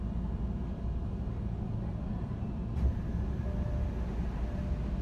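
Steady low rumble and hum of a Tokyo Metro 2000-series subway train standing at an underground platform, with a single sharp click about three seconds in and a faint steady tone joining soon after.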